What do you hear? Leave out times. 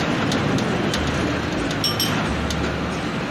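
Engine and road noise of a moving vehicle, heard from inside its cabin.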